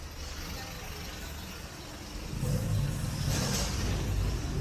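Street traffic: a motor vehicle's engine, growing louder a little past halfway, with a brief hiss near the end.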